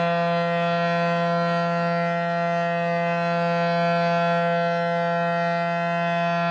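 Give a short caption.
Federal Signal SD-10 outdoor warning siren sounding its steady alert tone, loud and held at one pitch.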